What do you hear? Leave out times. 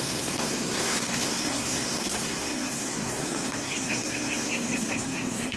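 Steak sizzling and crackling on a hot grill grate.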